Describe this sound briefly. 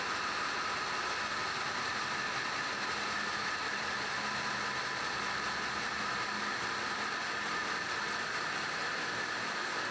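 Loud, steady drone of a ship's engine room with large marine diesel engines running, a dense hum with several held tones.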